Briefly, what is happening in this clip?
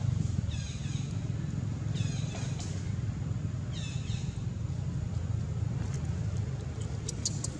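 Baby macaque crying.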